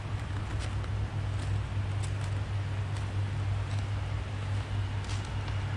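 Steady low rumble of road traffic crossing the concrete highway bridge overhead, with a few faint ticks.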